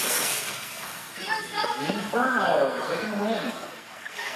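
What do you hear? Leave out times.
Radio-controlled monster trucks racing side by side on a concrete floor.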